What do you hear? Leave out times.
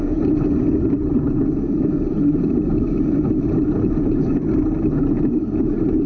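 Ultra4 off-road race car's engine running steadily while driving a rocky trail, heard from on board the car.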